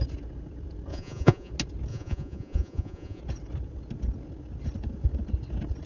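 Small clicks and knocks of a hand turning the angle-stop shutoff valves under a kitchen sink to close off the water supply, over a low rumble of handling noise. A sharp click about a second in is the loudest, with a second one soon after.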